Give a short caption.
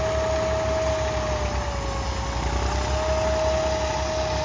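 IMT 539 diesel tractor engine running steadily while pulling an OLT corn planter across a ploughed field.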